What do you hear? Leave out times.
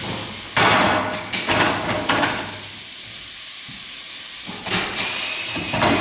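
Evert pneumatic tyre changer letting out loud bursts of compressed-air hiss as its bead breaker and turntable clamps work, with a few clunks as the wheel is handled on the machine.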